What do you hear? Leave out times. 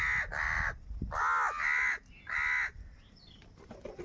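Crows cawing.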